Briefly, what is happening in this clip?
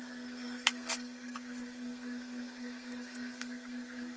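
Chef's knife chopping rapidly on a wooden cutting board as raw chicken is minced.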